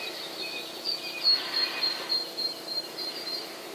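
Small birds chirping: a busy run of short, high notes that thins out near the end, over a faint steady hum.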